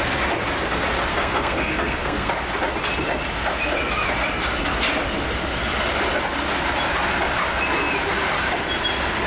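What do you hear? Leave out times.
A freight train of hopper cars rolling past close by: a steady rumble of steel wheels on the rails, with many short high wheel squeals.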